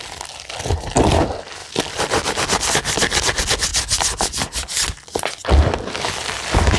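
Fingertips pressing and rubbing through crumbled dyed gym chalk powder: a dense run of fine, gritty crackles with a few heavier, duller presses into the powder.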